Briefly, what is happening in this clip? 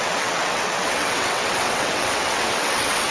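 Wind rushing over the microphone of an onboard camera on a model electric glider in flight: a steady, loud rush.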